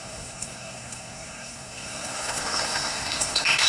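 Onion slices frying in hot cooking oil in a cast iron pot. It is quiet at first, then a sizzle with crackles builds from about halfway, with a few sharp pops near the end.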